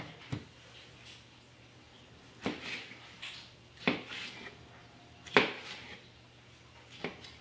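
A 9-inch Bubba Blade stiff fillet knife chopping down through a king mackerel's body into steaks, the blade knocking sharply against the table as each cut goes through. About seven irregular knocks, the loudest about three and a half and five seconds in.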